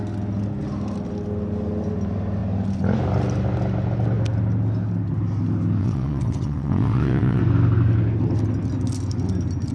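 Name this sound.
vehicle engine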